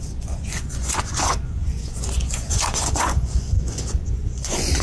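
Pages of a large bound paper manual being turned: several short, crisp rustles of paper over a low steady rumble.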